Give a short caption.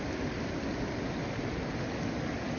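Muddy river floodwater pouring over a low dam spillway and churning below it.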